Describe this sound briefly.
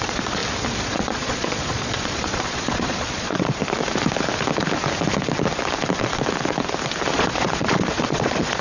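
Rain falling in a forest: a steady hiss with many scattered, irregular drop hits on leaves and the forest floor.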